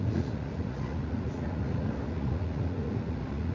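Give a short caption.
Passenger train running, heard from inside the carriage: a steady low rumble with a few faint ticks from the rails.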